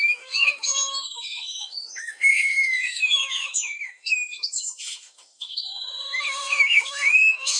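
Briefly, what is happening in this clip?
Blackbirds singing among other birds: a dense chorus of overlapping whistles and chirps.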